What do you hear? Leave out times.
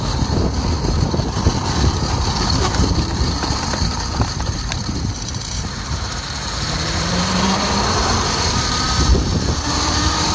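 Kids' quad converted to a chain-driven 36 V electric motor, riding on pavement: a steady motor whine over rumbling tyre and wind noise.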